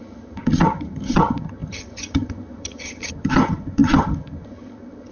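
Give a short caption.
A chef's knife cutting a green bell pepper on a wooden cutting board: sharp knocks of the blade against the board come in short clusters.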